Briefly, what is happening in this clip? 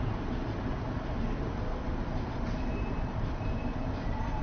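Steady road and traffic noise from a car driving through city streets.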